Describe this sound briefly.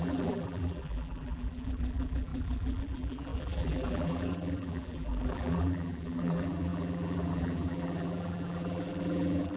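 Jeep Grand Cherokee WJ's 2.7 CRD five-cylinder common-rail diesel, freshly started, being given several light revs from idle.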